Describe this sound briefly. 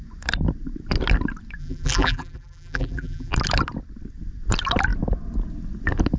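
Underwater noise heard through a submerged camera.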